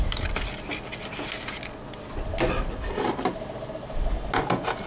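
Sheets of brown paper being handled and folded: a few sharp crackles and soft rustling as the cut paper circles are creased and set down on the table.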